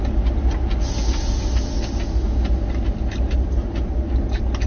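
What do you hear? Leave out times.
Steady low hum of an idling truck engine heard inside the cab, with scattered small clicks of eating: chewing and a spoon against a stainless steel food container.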